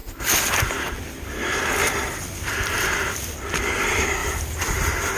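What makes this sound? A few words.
breathing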